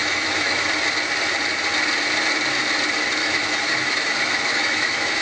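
Small milling machine running steadily, its spindle and motor giving a constant whine, set up for step-by-step milling of a miniature camshaft's lobes from W-1 drill rod.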